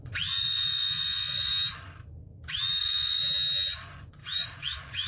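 Vintage 1978 Kenner Star Wars laser pistol toy firing: its small motor rubs a nylon strip, giving a high, buzzing whine that sweeps up at each trigger pull and then holds. Two long shots of about a second and a half each, then four short quick ones.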